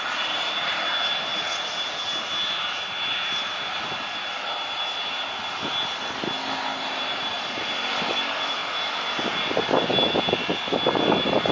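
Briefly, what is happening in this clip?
Jet engines of an old twin-engine airliner running at low power on the runway before take-off: a steady high-pitched whine over a rushing roar that swells and sinks in level.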